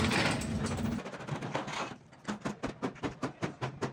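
An engine running steadily cuts off about a second in. After a short pause, rapid, evenly spaced knocks follow at about five a second.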